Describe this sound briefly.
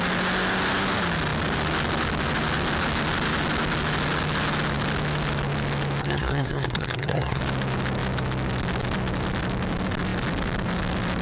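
Racing sidecar outfit's engine, recorded on board and overloading the microphone, its pitch rising and falling as it is revved and shifted.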